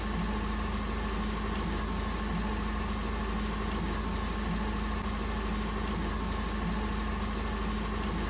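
Steady mechanical hum with a faint whine, like a motor running, unchanging throughout.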